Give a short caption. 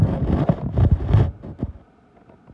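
Handling noise from a phone camera bumping and rubbing against a Cessna 150 flap.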